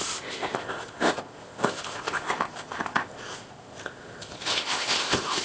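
Scissors cutting the strapping band on a cardboard shipping box, followed by cardboard and tape rustling and scraping as the box is handled, with a few sharp clicks.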